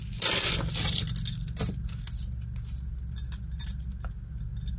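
Costume jewelry being handled: a metal chain and small pieces rustling and clinking, loudest about half a second in, then a few faint light clicks.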